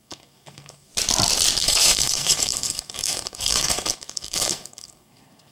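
A foil wrapper of a 2021 Topps Garbage Pail Kids Chrome trading-card pack is torn open and crinkled. A long tearing crackle starts about a second in, followed by a few shorter crinkles.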